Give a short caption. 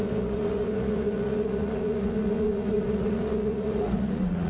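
Renault Clio RS four-cylinder engine under hard driving, heard from inside the cabin.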